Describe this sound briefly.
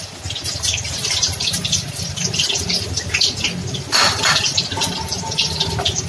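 Wooden spatula stirring thin, watery curry in a nonstick wok.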